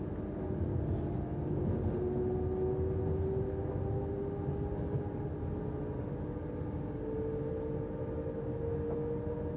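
Z 2N double-deck electric multiple unit Z 20895 standing with its onboard electrical equipment running: a steady hum with whines that slowly rise in pitch, over a low rumble.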